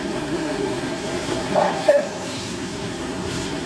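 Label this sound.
dog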